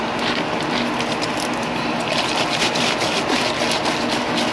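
Plastic bottle of thick pink lotion mixture being handled and moved about, giving scattered light clicks and taps, thickest in the middle, over a steady background hum.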